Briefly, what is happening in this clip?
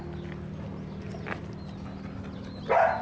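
Flat-coated retriever puppy panting in several short bouts of quick, rapid breaths, with quieter pauses between the bouts.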